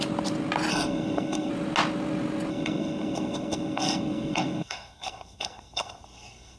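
A kitchen knife slicing okra into rounds on a plastic cutting board: irregular soft taps and cuts, a few sharper knocks of the blade on the board. A steady low hum runs beneath and cuts off suddenly about two-thirds of the way through.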